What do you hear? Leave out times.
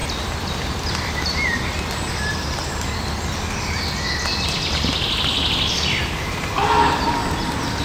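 Woodland ambience: small birds chirping and singing on and off over a steady background hiss.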